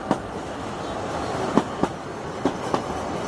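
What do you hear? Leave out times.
Narrow-gauge passenger coaches rolling past close by, the wheels clicking over the rail joints with a steady rumble.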